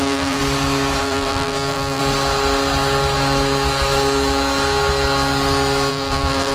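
Philadelphia Flyers arena goal horn blasting one steady multi-tone chord over a noisy arena background, stopping near the end.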